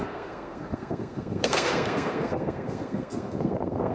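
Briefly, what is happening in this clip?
Honour guards' boots stamping in unison on a stone floor in a slow ceremonial goose step.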